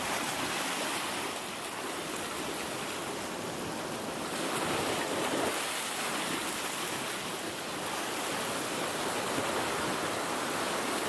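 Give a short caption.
Hurricane-driven surf breaking and rushing against a rocky shore in strong wind.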